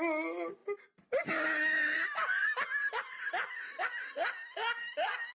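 Loud laughter: a wavering drawn-out laugh, then a run of repeated bursts about two or three a second that cuts off suddenly shortly before the end.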